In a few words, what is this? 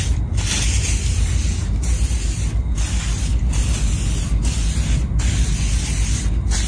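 spray can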